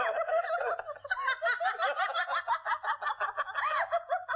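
Several people laughing heartily together in quick, repeated pulses, men's and women's voices mixed.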